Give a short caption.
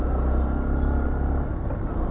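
Motorcycle engine running as the bike rides along a street, heard from the rider's position, with a steady low rumble of wind on the microphone.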